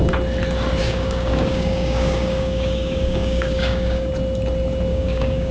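A steady, faint mid-pitched electrical hum, with a brief knock right at the start and faint crinkles and small clicks from a candy bag being handled.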